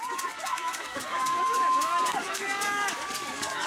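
Voices of players and spectators shouting across an open football field, including one long, high held call about a second in.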